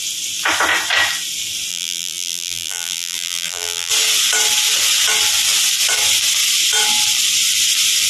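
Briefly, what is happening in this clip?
Chopped onion and green chilli sizzling in hot oil in a stainless steel kadai, with a steel spatula scraping and knocking against the pan as it stirs, the pan ringing briefly at each stroke.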